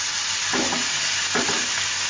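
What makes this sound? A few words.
frying pan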